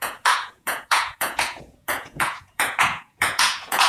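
Table tennis rally: the celluloid ball clicking off the paddles and the table in a quick, steady run of about three hits a second.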